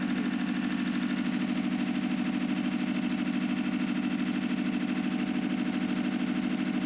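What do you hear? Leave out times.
Massey Ferguson 265 tractor's three-cylinder Perkins diesel engine idling steadily.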